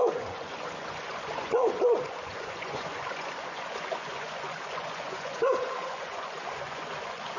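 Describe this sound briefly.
Dog barking.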